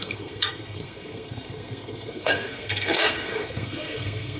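Metal kitchenware clinking against a stainless steel bowl: a few short, sharp taps and knocks, the loudest a little after three seconds in, with a brief ring.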